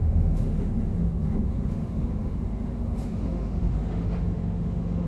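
Scania N230UD double-decker bus's five-cylinder diesel engine running as the bus drives, heard from the upper deck as a steady low rumble with a few light rattles. It cuts off suddenly near the end.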